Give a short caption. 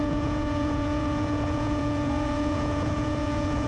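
Onboard sound of an FPV flying wing's electric motor and propeller: a whine that climbs quickly in pitch as the throttle comes up at launch.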